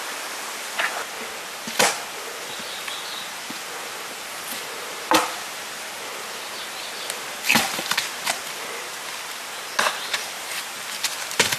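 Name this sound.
chopping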